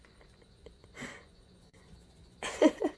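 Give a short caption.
A dog's short whines.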